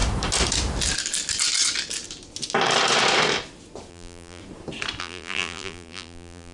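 Cards and small game pieces handled on a table: light clicks and rustles, with one louder rustling rattle lasting almost a second about two and a half seconds in. Before that, a steady low background noise cuts off about a second in.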